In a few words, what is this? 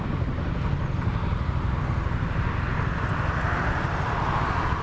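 motor scooter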